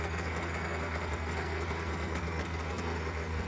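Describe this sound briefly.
1999 Arctic Cat Thundercat 1000 snowmobile's three-cylinder two-stroke engine idling steadily on its stock exhaust, freshly started and warming up.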